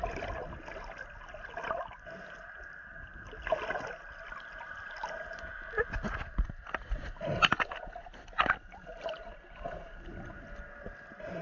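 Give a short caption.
Water moving and gurgling around a camera held underwater.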